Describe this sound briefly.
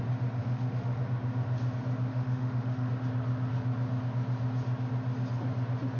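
Steady low mechanical hum, unchanging throughout, with a few faint clicks scattered over it.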